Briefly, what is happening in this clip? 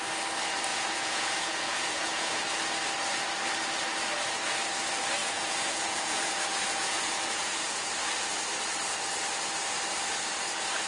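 Class 50 diesel locomotive's English Electric 16-cylinder engine idling.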